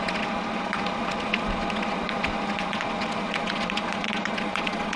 Valparaíso, Valparaíso Region, Chile - Snapping shrimp and motors in Muelle Prat